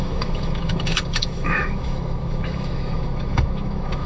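Steady low hum inside a car cabin, with a few small clicks and a brief handling sound as a plastic soda bottle is tipped up and drunk from.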